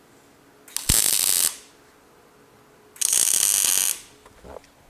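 Two short arc-welding tacks on a steel square-tube cross bar, each a crackling, sizzling burst of under a second: the first about a second in, the second about three seconds in.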